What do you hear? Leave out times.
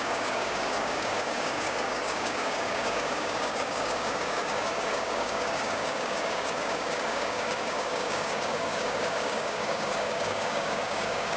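5XZD-15AC grain cleaner and grader running with a yellow auger feeding grain into its hopper: a loud, steady mechanical rattle and hum that holds without a break.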